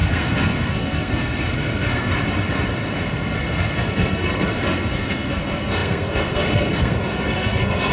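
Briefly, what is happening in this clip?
Long freight train of tank wagons rolling past: a steady rumble of wheels on rail with a steady high whine over it.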